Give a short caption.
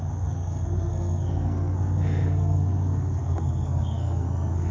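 Crickets or other insects calling at dusk.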